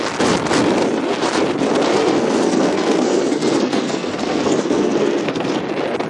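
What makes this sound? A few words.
rally car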